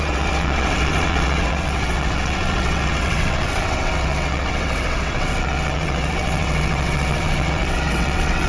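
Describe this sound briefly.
Massey Ferguson 385's four-cylinder diesel engine running steadily at a low, even speed, with the tractor hitched to a loaded sugarcane trolley.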